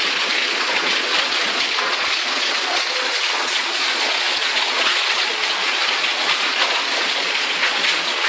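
Heavy rain falling steadily, with rooftop rainwater from a harvesting system pouring down a pipe into a well. It makes an even hiss with no let-up.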